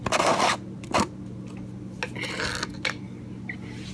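Plastic lid being twisted off a plastic jar: crunchy scraping and rustling in the first second and again partway through, with two sharp clicks, one about a second in and one about three seconds in.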